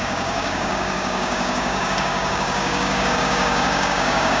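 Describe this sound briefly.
Tamrock Robolt 07 rock bolter's engine running steadily.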